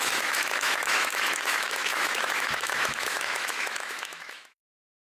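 Audience applauding: dense clapping that eases slightly, then cuts off abruptly to silence a little over a second before the end.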